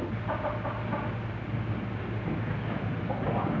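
Steady low hum and hiss of an early-1930s optical film soundtrack. A few faint, short sounds lie over it, about half a second in and again near the end.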